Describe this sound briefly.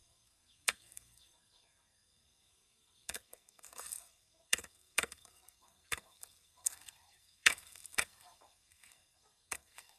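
Sparse sharp clicks and knocks, a couple of dozen spread unevenly.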